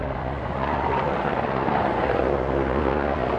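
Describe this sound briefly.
Firefighting helicopter flying with a water bucket slung beneath it, its rotor and engines making a steady low drone.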